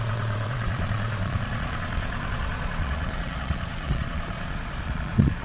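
Ice cream van's engine idling steadily, with a couple of thumps about five seconds in. Just before the end, the van's chimes start to play a tune.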